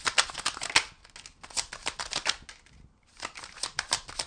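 Tarot deck being shuffled by hand: a rapid run of card clicks and flicks, which stops briefly a little before halfway and then starts again.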